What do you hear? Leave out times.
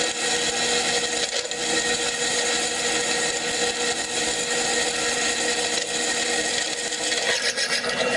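Craftsman drill press running steadily under load as its twist bit cuts through steel plate, the motor's hum mixed with the hiss of the bit shearing off curled chips.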